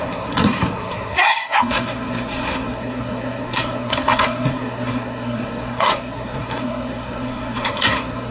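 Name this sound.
kitchen appliance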